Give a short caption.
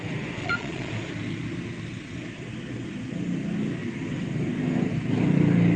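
Samsung front-load washing machine running a cotton wash cycle.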